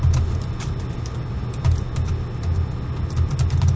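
Keys being typed on a laptop keyboard: a quick, irregular run of key clicks, about three a second, over a low steady hum.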